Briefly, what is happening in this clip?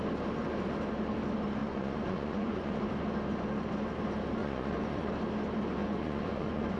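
Tractor engine idling steadily.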